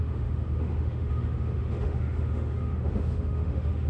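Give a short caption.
Diesel railcar running, with a steady low engine drone and scattered clicks and knocks at irregular intervals.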